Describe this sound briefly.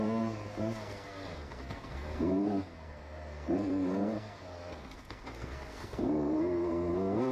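Two-stroke engine of a 2019 Beta RR Racing 125 enduro motorcycle being ridden hard. It revs up sharply and drops back again and again, with short throttle cuts between the bursts.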